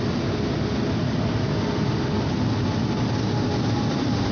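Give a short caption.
Lisbon suburban electric multiple units at a platform.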